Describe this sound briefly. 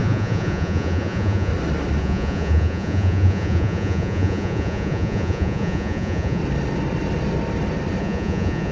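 Boeing 747 jet engines whining steadily as the airliner taxis.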